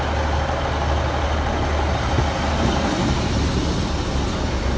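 ScotRail Class 156 diesel multiple unit at the platform, its underfloor diesel engine running with a steady low drone.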